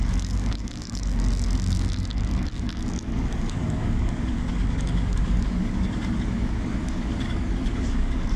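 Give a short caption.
Inside a Solaris Urbino 12 city bus: steady engine and road rumble.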